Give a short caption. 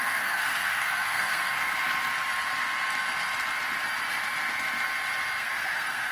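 N scale model locomotive with a DCC sound decoder running, its small speaker giving a steady hissy hum with a few faint whine tones and no deep bass. It fades slowly, as the train draws away.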